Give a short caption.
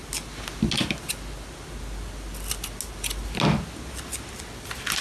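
Cardstock pieces and foam tape being handled on a cutting mat: scattered short, crisp paper rustles and clicks in small clusters.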